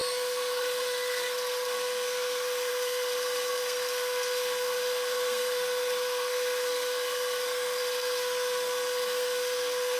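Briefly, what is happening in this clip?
Desktop CNC router spindle running at steady speed with a steady whine as a 1/8 inch metal-cutting bit mills a shallow pocket into 3 mm aluminium bar.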